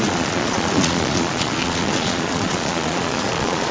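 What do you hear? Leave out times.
Steady heavy monsoon rain pouring on foliage and surfaces, with close drops ticking.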